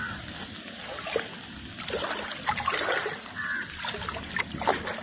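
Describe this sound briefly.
Floodwater sloshing and lapping as a continuous noisy wash, with a few sharper splashes standing out.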